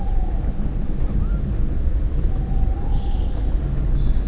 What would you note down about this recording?
Natural, man-made and mysterious sounds from an overnight recording on the Malvern Hills. MixPre 3 with 2 x Sennheiser MKH 8020s